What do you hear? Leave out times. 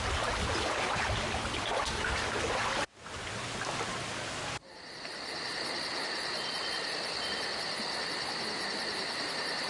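Wind rustling through leaves.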